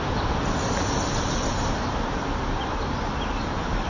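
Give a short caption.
Steady outdoor background noise.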